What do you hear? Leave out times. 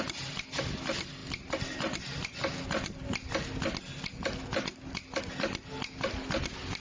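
Computer-programmable double-needle walking-foot industrial sewing machine stitching thick quilted upholstery.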